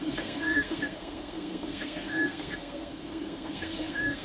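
Model ME beam engine running slowly, with a short high squeak coming round three times, about every 1.7 seconds, over a steady hiss and light mechanical clicking.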